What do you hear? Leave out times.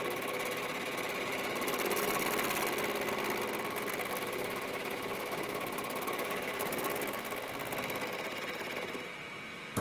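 End mill cutting a steel tool-post block: steady machining noise of the spindle and cutter chewing through the metal.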